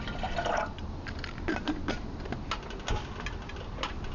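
Water poured from a plastic bottle into a small stainless steel kettle, the filling sound lasting about a second. It is followed by a series of sharp clicks and knocks as the bottle and kettle are handled and set on the portable gas burner.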